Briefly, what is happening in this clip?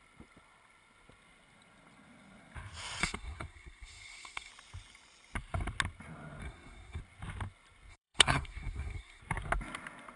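Scuba diver's regulator breathing heard underwater.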